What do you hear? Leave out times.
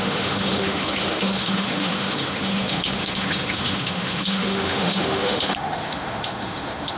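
Rain dripping and pattering on pavement: a steady hiss dotted with small drip ticks.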